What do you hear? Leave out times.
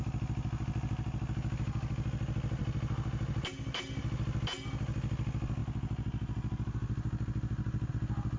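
NK400 motorcycle's 400 cc parallel-twin engine idling steadily through an aftermarket Akrapovic silencer.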